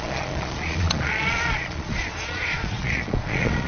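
A bird calling over and over: short arched calls about two a second, with one longer call about a second in, over a low steady rumble.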